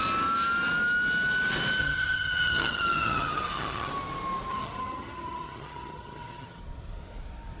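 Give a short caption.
The de Havilland Goblin centrifugal-flow turbojet of a DH-115 Vampire howls on final approach, a strong whine over a rumble.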